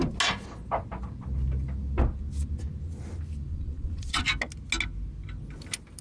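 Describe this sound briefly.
Hand tools working a rear shock nut on metal: irregular sharp clicks, clinks and knocks.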